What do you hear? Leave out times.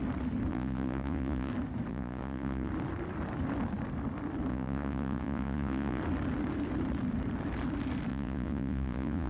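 Wind buffeting the microphone in a steady rumbling rush, over a steady low drone of a boat motor.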